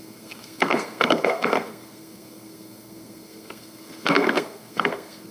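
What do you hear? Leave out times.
Baby's hands slapping and patting a plastic highchair tray: short bouts of quick taps and knocks with pauses between.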